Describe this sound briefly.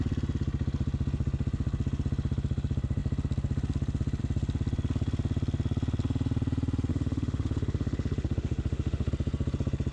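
Hawk 250cc dirt bike's single-cylinder engine running at low speed in first gear through slow, tight turns.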